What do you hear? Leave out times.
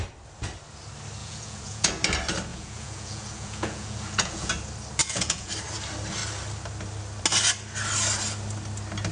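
A metal spatula scraping and tossing parboiled potato chips in a hot, oiled metal pan, in many irregular strokes, with a sizzle.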